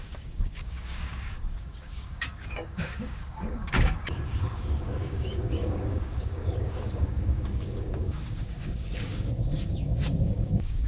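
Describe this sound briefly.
Scattered metallic clicks and knocks of a fan pulley being handled and fitted onto a water pump, over a steady low rumble.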